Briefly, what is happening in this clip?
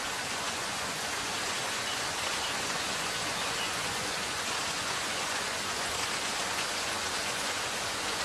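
Steady rain falling.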